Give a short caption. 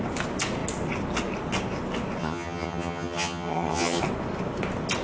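Close-miked eating sounds: many small wet mouth clicks and smacks while chewing.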